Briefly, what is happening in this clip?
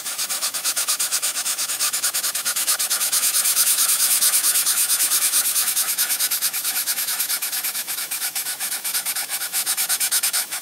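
Felt-tip marker scratching back and forth on notebook paper in rapid strokes, coloring in a filled area. Faint, with a couple of brief pauses in the strokes.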